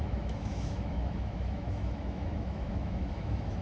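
Running noise of an electric passenger train heard from inside the carriage while it travels at speed: a steady low rumble of wheels on the rails, with a brief click about half a second in.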